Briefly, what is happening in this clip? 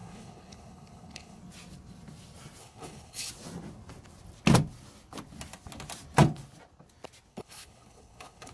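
A Mitsubishi rear door trim panel being pried off the door: a scattered series of sharp plastic snaps and knocks.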